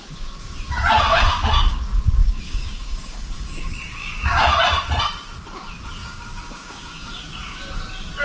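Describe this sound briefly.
Farmyard poultry calling.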